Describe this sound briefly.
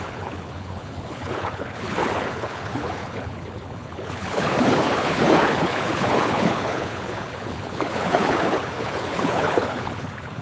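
Ocean surf.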